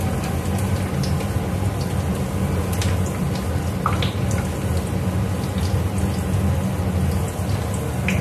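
Hands squeezing and mixing spice-coated chicken pieces in a steel bowl: soft wet squelches and a few small clicks over a faint steady hiss.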